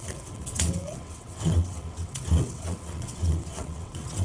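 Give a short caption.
Channel-lock pliers gripping and turning a threaded tub-spout pipe extension into its fitting in the wall, giving irregular clicks and knocks with low thuds as the jaws bite and regrip.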